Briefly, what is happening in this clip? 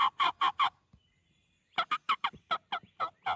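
Turkey calling.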